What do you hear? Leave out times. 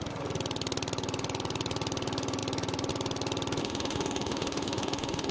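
Predator 301cc single-cylinder engine on a walk-behind leaf blower starting up on its first run.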